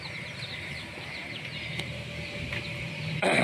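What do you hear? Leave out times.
Small birds chirping over and over, with a steady low hum beneath.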